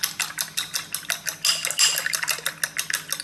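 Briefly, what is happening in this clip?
Metal fork beating eggs in a ceramic bowl.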